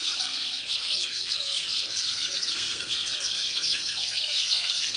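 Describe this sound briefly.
A dense, continuous chorus of many small birds chirping.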